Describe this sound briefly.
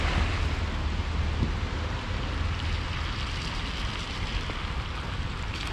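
Traffic on a wet, slushy road.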